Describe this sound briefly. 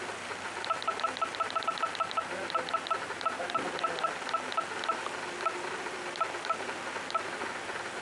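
Panasonic Lumix TZ20 compact camera beeping at each press of its cursor buttons while its date is being set: short beeps, each with a click.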